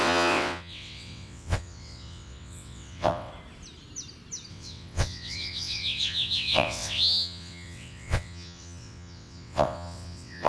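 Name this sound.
toy tractor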